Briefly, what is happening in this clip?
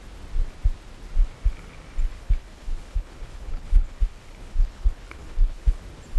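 Fish being scaled with a hand scaler on a plastic cutting board.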